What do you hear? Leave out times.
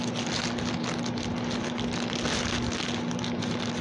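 Plastic mailer bag crinkling and crackling as it is slit with a knife and pulled open by hand.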